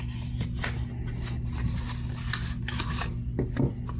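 Cardboard card box being handled and opened: paperboard scraping and rubbing with scattered light ticks and taps as the card decks are slid out and set down.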